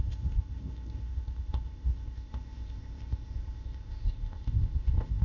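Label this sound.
goat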